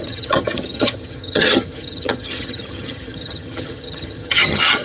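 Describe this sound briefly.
Hand work on a rusted steel wrench.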